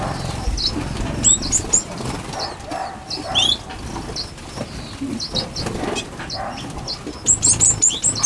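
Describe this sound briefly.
Small aviary finches, Gouldian finches among them, chirping with many short high calls, with wings fluttering as birds fly between perches.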